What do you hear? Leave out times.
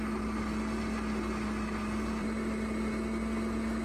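Electric mixer-grinder (blender) switched on, its motor running loud and steady as it grinds fresh coriander, mint, green chillies and garlic with a little water into green chutney.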